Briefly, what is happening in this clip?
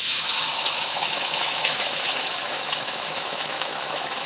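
Eggs hitting hot oil in a wok and sizzling.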